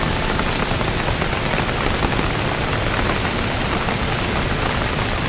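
Steady rain falling, an even hiss of drops on the ground.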